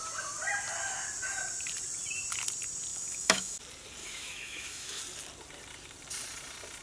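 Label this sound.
chicken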